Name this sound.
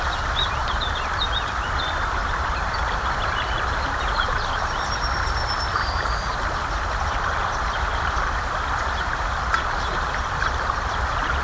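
river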